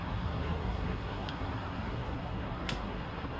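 Steady low background hum and noise with a single light click about three seconds in.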